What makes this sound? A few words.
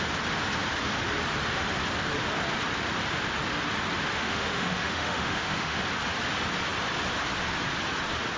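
rain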